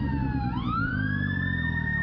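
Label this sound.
fire engine siren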